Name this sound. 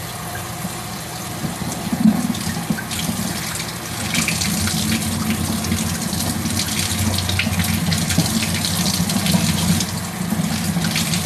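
faucet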